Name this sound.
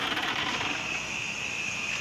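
toy vacuum cleaner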